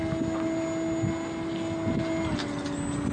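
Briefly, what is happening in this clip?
Radio-controlled Icon A5 model seaplane's motor and propeller droning at a steady pitch as it flies overhead.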